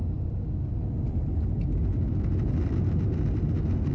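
Jet airliner heard from inside the cabin as it rolls down the runway at the start of its take-off run: a steady low rumble of engines and wheels that slowly grows louder.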